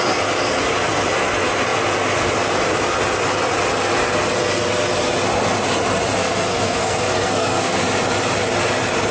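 Vacuum cleaner running steadily, sucking loosened dust out of a sliding window's track; an even rushing noise with a faint steady hum.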